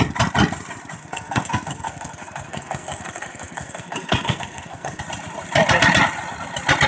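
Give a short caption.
Single-cylinder diesel engine of a two-wheel walking tractor running as the machine works through deep paddy mud. Irregular knocks and clanks come throughout.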